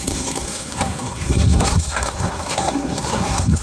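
A stream of water splashing against the side of a white SUV and its tyre and onto brick paving, with a louder splash about two seconds in.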